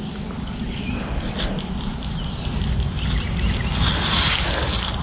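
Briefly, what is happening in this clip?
An insect trilling in one steady high tone, over a low rumble and a few faint clicks.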